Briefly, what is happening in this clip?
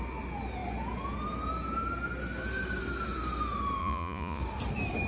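An R62A subway train rumbles into an elevated station, its wheels and brakes squealing briefly with high tones as it slows.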